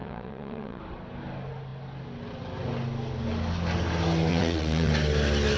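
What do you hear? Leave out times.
Piston-engine propeller warbird making a low pass: the engine drone swells to a loud peak and drops in pitch as it goes by.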